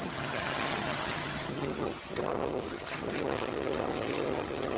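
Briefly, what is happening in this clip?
Small waves washing in and water splashing around stingrays thrashing in the shallows at the shoreline.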